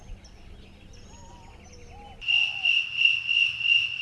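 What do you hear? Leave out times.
Daytime outdoor ambience with scattered bird calls and chirps.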